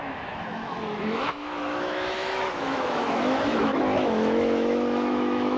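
Group B rally car engine at full throttle, its revs shifting and gliding, with a sharp crack about a second in, then held high and steady from about four seconds in.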